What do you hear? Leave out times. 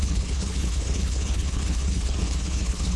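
Motorcycle engine running with a steady low rumble.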